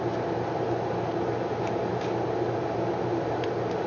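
Steady low room hum, with a few faint soft ticks from paper sticker sheets being handled.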